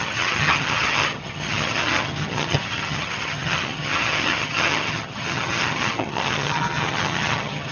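Plastic packaging rustling and crinkling as it is handled, with scattered soft knocks and a sharp click about two and a half seconds in.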